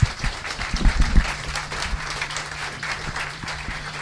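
Audience applauding: many hands clapping, loudest early on and easing off gradually, with a few low thumps in the first second and a half.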